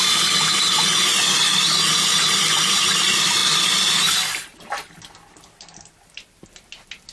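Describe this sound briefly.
Water running from a bathroom sink tap into a ceramic basin.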